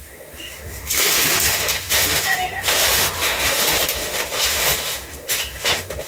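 Crinkling and rustling of a bread loaf's wrapper, handled in a run of bursts as a hand reaches into it, starting about half a second in and loudest near the start.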